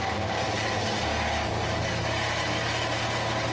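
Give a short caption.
Small engine driving a grass chopper machine, running steadily at speed.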